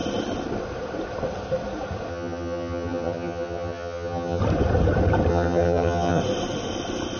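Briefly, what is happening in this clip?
Scuba regulator breathing heard underwater.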